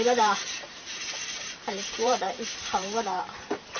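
A hand rubbing and scrubbing a metal plate, a steady scratchy hiss, with a woman's voice in drawn-out notes over it twice.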